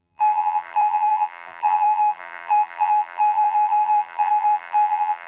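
A single steady beep tone keyed on and off in short and long pulses, like Morse code, over a narrow, radio-like hiss. It starts about half a second in.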